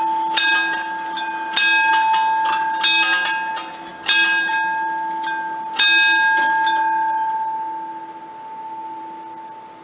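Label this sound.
level crossing bell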